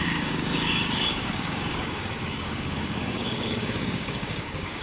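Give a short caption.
Road traffic crossing a railway level crossing.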